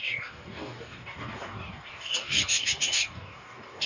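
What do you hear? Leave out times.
A flock of budgerigars chirping and warbling, with high chattering calls coming in clusters, and a brief flutter of wings.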